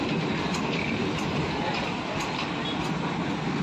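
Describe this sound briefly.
Passenger coaches of an Indian Railways express rolling past on the rails: a steady rumble of wheels with scattered clicks over rail joints.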